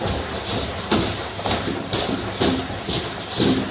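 Footsteps of a group of people walking briskly on a wooden floor, a steady patter of shoe knocks.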